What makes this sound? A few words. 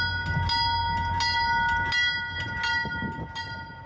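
train bell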